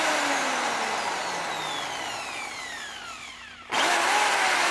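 Ryobi D620H corded hammer drill run free in the air: the motor whines up sharply, then its pitch and level fall away over a few seconds, and it is triggered again about four seconds in. The whine is smooth with no hammering rattle; the owner finds the hammer mode makes no difference, as if the hammer action does not work.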